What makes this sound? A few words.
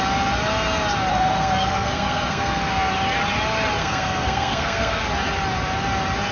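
fire engine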